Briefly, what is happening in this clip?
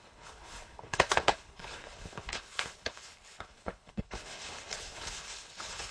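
Packaging material crinkled and crumpled right against a microphone. Irregular crackles with a few louder crunches come first.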